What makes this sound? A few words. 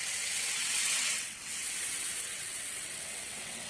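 water spray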